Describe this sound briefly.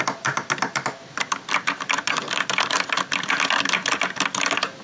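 E-Element mechanical gaming keyboard with red (linear) switches being typed on. The keystrokes come in quick runs with short pauses between them.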